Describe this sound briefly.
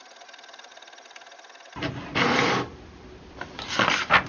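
HP Smart Tank 675 inkjet printer printing a page: a steady mechanical whir from the paper-feed and carriage motors.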